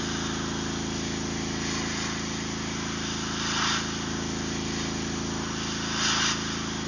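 Gravity-feed airbrush spraying thinned clear paint in short hissing bursts, about five of them, roughly every couple of seconds, to build colour up gradually. A steady low hum runs underneath.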